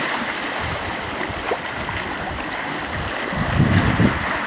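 Steady rushing hiss of sea water streaming past a sailing catamaran's hulls as it moves under sail.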